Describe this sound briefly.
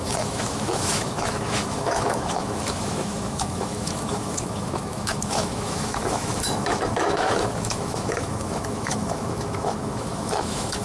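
Close-miked eating: a man biting into a raw green chili pepper and chewing, with many small crunches and clicks of utensils on a dish over a steady low hum.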